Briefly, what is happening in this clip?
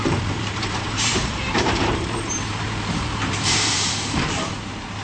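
Peterbilt split-body garbage truck working a collection stop: its engine runs with a steady low hum under repeated clanks and bangs.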